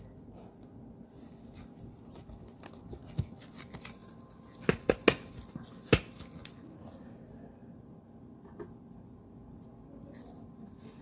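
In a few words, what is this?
card sleeves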